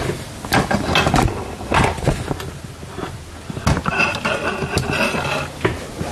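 Scattered light knocks and bumps of handling noise from a handheld camera being carried about, the sharpest about two seconds in, with a faint wavering tone for a second or so near the end.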